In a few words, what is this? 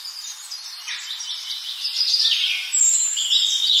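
songbird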